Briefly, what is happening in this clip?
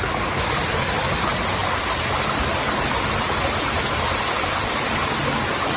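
Waterfall running down a rock face: a steady rush of water.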